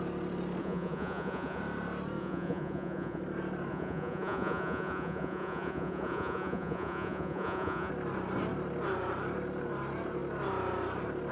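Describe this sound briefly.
Kubota B2261 compact tractor's three-cylinder diesel engine running steadily under load as the front loader works a stump-ripping implement through the roots.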